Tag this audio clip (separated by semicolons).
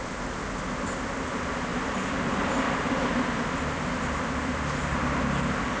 ambience; city; covid; curfew; downtown; field-recording; lockdown; quebec; quebec-city; soundscape